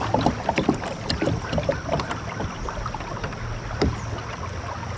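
River water lapping and splashing against a kayak's hull, with many scattered small clicks and knocks, one sharper knock about four seconds in.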